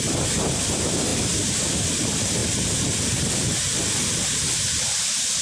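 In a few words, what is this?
waterfall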